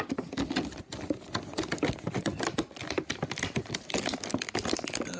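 Hands handling a toy's cardboard box and plastic packaging: a quick, uneven run of clicks, taps and crinkles that gets busier and louder in the last couple of seconds.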